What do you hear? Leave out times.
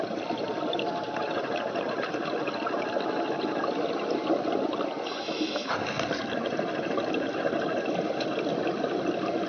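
Underwater sound of a scuba diver's regulator and exhaled bubbles: a steady bubbling rumble.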